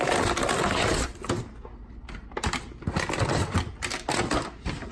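A plastic blister pack on a cardboard action-figure card being torn open: a loud burst of tearing and crackling plastic at first, then a run of sharp crackles and clicks as the package is worked apart.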